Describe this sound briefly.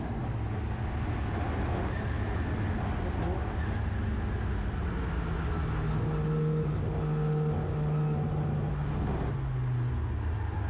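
Race car engine accelerating hard.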